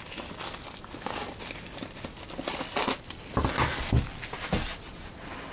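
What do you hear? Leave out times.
Plastic shrink wrap on a CD album crinkling and tearing as it is handled and pulled off. It comes in irregular sharp rustles with quieter crackling between.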